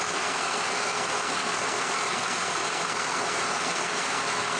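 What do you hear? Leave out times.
School bus diesel engine idling steadily, loud and close with its engine cover open inside the cabin. It keeps running because its engine shutoff cable has broken.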